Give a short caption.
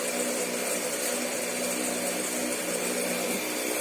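Steady electric motor hum with a broad hiss, running without a break.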